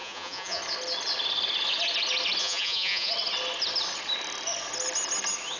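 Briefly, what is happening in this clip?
Woodland birdsong.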